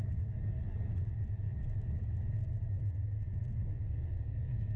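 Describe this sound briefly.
Wind rushing over a handlebar-mounted action camera's microphone as a road bike moves at speed: a loud, steady low rumble with no let-up.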